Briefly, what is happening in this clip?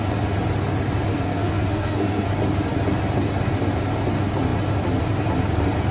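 Kikiam deep-frying in a pan of hot oil: a steady sizzle over a low hum.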